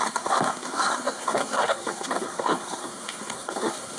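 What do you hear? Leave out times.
Fingers working a plastic headlight wiring connector onto an H7 bulb: faint, irregular rustling and scattered small clicks.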